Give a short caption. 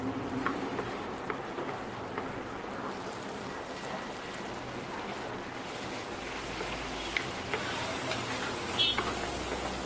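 Butter sizzling in a non-stick frying pan while a wooden spatula stirs and scrapes through it, with scattered small pops and taps over a steady hiss.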